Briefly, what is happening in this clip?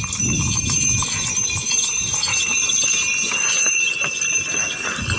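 Bells on a pair of plough bullocks jingling steadily as they walk, over low scuffing of their hooves and the wooden plough dragging through dry soil.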